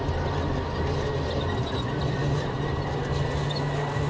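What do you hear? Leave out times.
Miniature ride-on train running along its track: a steady low hum, scattered clicks from the wheels and track, and a thin high whine that lasts through most of the run.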